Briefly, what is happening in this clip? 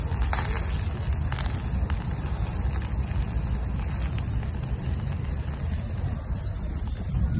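Chicken skewers sizzling on a wire grill over a small charcoal burner.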